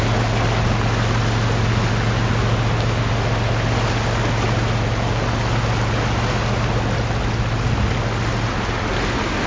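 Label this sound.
waves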